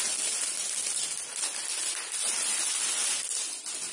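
Clear plastic packaging crinkling and rustling steadily as a garment wrapped in it is handled, a dense crackle of many small clicks. It fades away just after the end.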